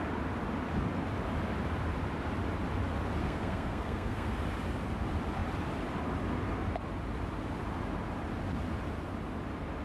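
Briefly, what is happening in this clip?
Heavy storm surf breaking over rocks and a harbour breakwater, with storm wind: a loud, steady, unbroken wash of wave noise.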